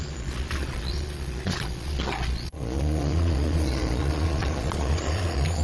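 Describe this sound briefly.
Outdoor ambience on a rocky seashore: a low rumble of wind on the microphone with a few short bird chirps and scattered light clicks.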